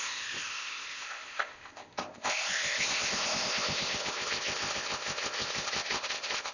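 Small stationary engine being spun over by an electric drill on its flywheel, catching about two seconds in and then running with a fast, even beat. The owner puts a knock down to the flywheel sitting slightly off square on its key and hitting the guard.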